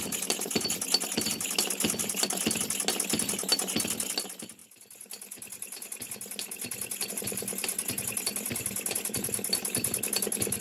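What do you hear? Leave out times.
Several small model Wig-Wag steam engines running together: a fast, even mechanical clatter over a steady high hiss.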